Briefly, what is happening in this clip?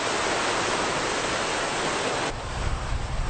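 Lake surf breaking and rushing, with wind on the microphone.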